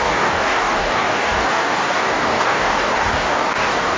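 Footsteps on pavement, light clicks about two a second over a steady background hiss, with one sharper click near the end.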